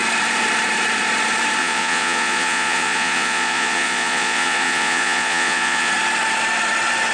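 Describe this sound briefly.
Hamilton Beach food processor motor running steadily, its blade grinding frozen banana chunks into crumbs.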